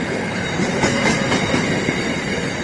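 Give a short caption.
Container freight train rolling past at close range: the steady rumble and clatter of wagon wheels on the rails.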